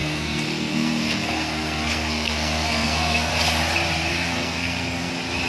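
A kitchen knife chopping chayote on a wooden chopping board gives faint, irregular taps about once a second. A steady engine hum runs under it and is the louder sound.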